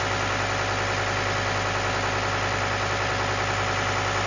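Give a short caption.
Diesel injection pump test bench running steadily with a strong low drone.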